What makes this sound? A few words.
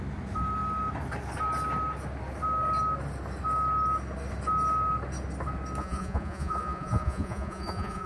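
backup alarm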